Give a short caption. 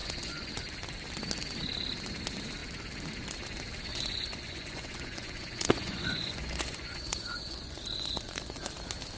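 Wood campfire crackling, with frequent sharp, irregular pops from the burning logs and embers.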